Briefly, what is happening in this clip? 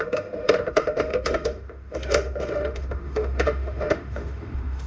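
Metal tool clicks and scrapes as a spanner works the nut of a bearing puller in a motorcycle wheel hub, tightening it to draw out a wheel bearing.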